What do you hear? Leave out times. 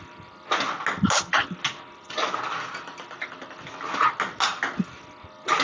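Table tennis rally: the celluloid-type ball bouncing on the table and being struck with a rubber-faced paddle in forehand loop drives, a quick run of sharp clicks and knocks in a few bursts with short gaps between.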